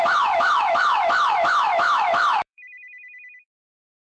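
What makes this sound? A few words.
alarm siren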